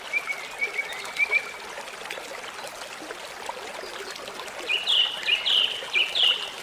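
A bird chirping in short repeated phrases, soft at first and louder from about four and a half seconds in, over a steady trickle of running water.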